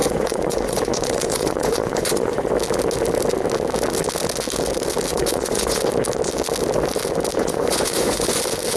Poznan, Mateckiego street, kitchen - boiling eggs
boiling eggs in a small pot, drops of water trapped under the pot sizzling as they turn into vapor as well as rumble of boiling water as if a horde of horses were racing in the distance.